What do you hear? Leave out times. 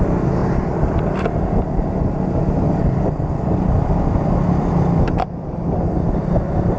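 Motorcycle engine running while riding at road speed, heard from the rider's own bike, mixed with a steady rush of wind.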